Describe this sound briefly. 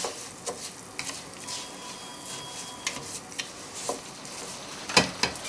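A spoon stirring in a copper saucepan on the stove.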